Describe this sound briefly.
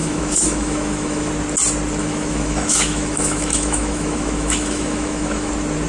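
A person slurping spicy instant noodles off chopsticks: a series of short, sharp, wet slurps.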